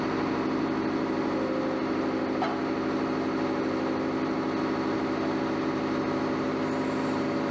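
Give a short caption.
Liebherr 924 wheeled excavator's diesel engine and hydraulics running steadily under load while it lifts a heavy wall panel.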